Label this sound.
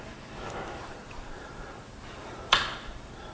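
light switch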